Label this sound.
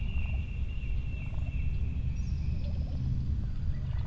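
turkey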